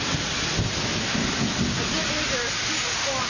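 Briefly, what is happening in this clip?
Heavy downpour of rain, a steady hiss.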